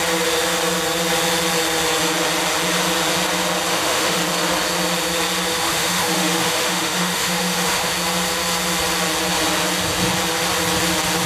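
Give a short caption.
Octocopter's eight electric motors and propellers hovering overhead: a steady multi-tone buzz over a rushing hiss, holding in place in loiter mode.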